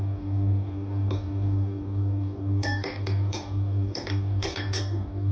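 Glass drinking straw clinking against the side of a glass tumbler of lemon water: one light tap, then a quick run of about eight bright, ringing clinks. A low, steady hum lies underneath.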